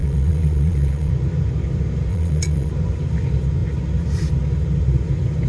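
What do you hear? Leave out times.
Steady low rumble of an idling vehicle heard from inside its cabin, with a few faint light clicks and taps.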